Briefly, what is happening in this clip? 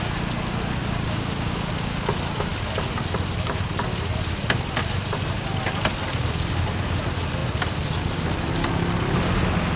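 Food stall background: a steady low hum under an even crackling hiss of dumplings pan-frying on the griddle, with scattered sharp clicks of utensils.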